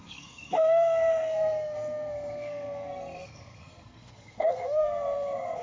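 A dog howling twice. First comes one long howl of about three seconds on a steady pitch that sags slightly. Then, about a second later, a shorter howl swoops up and trails downward.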